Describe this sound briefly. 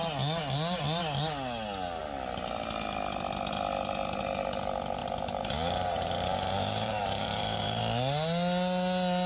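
Stihl MS291 two-stroke chainsaw cutting through a log at steady high revs.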